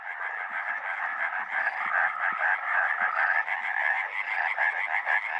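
Chorus of many frogs calling at night, dense overlapping rapid pulsed calls: males calling for mates.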